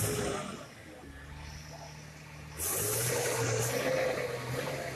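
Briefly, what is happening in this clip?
Minibus engine running under load as the bus crawls over a rough dirt road.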